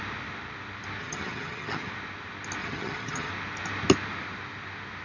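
A handful of faint, short computer mouse clicks over a low steady hiss. The loudest click comes about three and a half seconds in, closely after another.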